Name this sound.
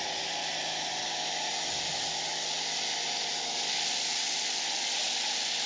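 pressure washer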